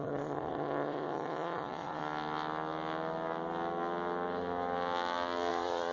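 Aerobatic propeller plane's piston engine droning steadily overhead through a loop, its pitch dipping and then climbing near the end.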